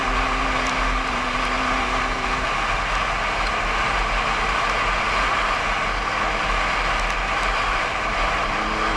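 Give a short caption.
Dirt bike engine under way at speed, its pitch drifting up and down with the throttle.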